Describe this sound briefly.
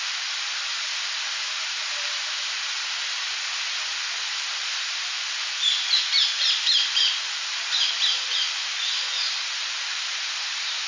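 Park fountain spray falling into its pond as a steady hiss of splashing water. Songbirds sing over it in several short phrases of quick high notes.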